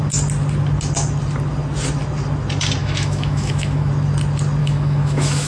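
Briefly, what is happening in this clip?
LEGO plastic pieces being handled and pressed together.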